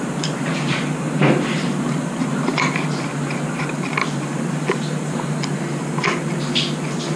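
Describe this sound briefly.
Small screws being fitted with a screwdriver into the plastic housing of a Yamaha XTZ 125 speedometer: scattered light clicks and taps of plastic and metal, with two sharper clicks.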